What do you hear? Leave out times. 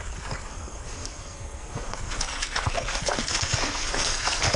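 A hooked brook trout thrashing and splashing at the surface of a creek pool as it is played in and netted.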